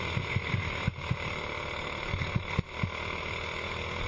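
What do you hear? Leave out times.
Racing kart engine running at speed, heard from on board.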